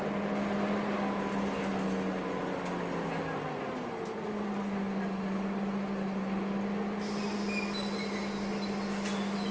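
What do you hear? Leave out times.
Interior of a Scania K230UB single-deck bus.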